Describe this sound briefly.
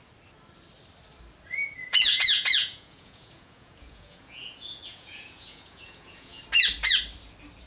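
Parakeet calling.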